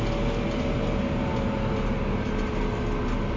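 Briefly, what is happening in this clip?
New Holland TM165 tractor's six-cylinder diesel engine running steadily at road speed, heard from inside the cab.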